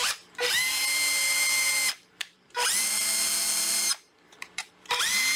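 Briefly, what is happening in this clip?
Panasonic EZ74A1 cordless drill driver run with no load.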